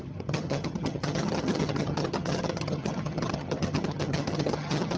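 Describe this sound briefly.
Aerial fireworks display: a dense, continuous barrage of overlapping bangs and crackles from many shells bursting at once.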